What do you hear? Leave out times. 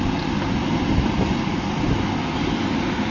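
JCB backhoe loader's diesel engine running steadily under load while the backhoe arm digs, with a few short sharp clicks.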